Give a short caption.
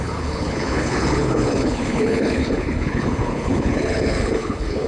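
Southern Class 171 Turbostar diesel multiple unit approaching and passing close by.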